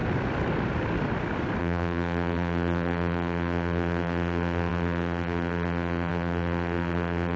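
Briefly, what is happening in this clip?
Light aircraft's MWfly B25L 150 hp engine and propeller running steadily in flight, mixed with heavy wind rush over the outside-mounted camera.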